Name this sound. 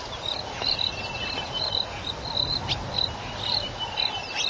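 insects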